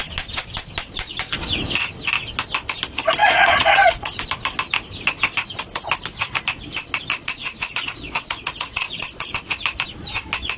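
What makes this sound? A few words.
hammer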